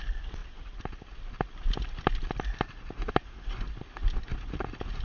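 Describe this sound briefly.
Mountain bike rolling down a rocky dirt singletrack: irregular clicks and clatters from the chain and frame as the tyres strike rocks, over a steady low rumble of wind on the microphone.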